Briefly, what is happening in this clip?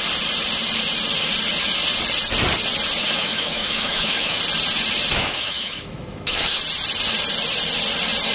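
800 W fiber laser cutting machine cutting a thin metal sheet: a loud, steady hiss with a faint even hum underneath.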